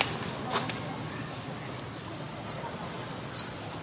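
Newborn baby monkey crying in a series of about six shrill, piercing squeals, one roughly every 0.8 seconds, each arching up then dropping sharply in pitch.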